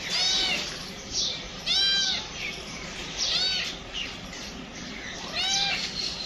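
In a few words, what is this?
cat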